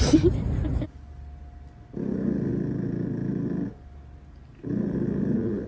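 Small dog growling in long rumbles of about two seconds each, with short pauses between them for breath. The first growl starts about one and a half seconds in, after a brief voice at the very start.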